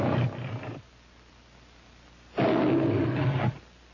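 Leo the Lion's recorded roar on the MGM logo soundtrack. One roar tails off about a second in, and a second full roar follows past the halfway mark, ending shortly before the end.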